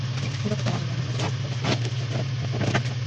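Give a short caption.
Unpacking noise: plastic wrapping and cardboard packaging rustling and crinkling, with several sharp clicks and taps as the thin metal wire parts of a ring light stand are handled.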